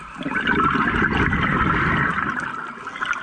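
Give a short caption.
Scuba diver breathing through a regulator underwater: long exhalations of rushing, bubbling air.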